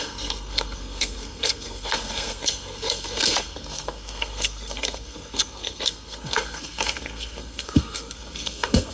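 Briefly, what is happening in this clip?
Irregular sharp knocks and clicks from hand-tool work on wood and bamboo.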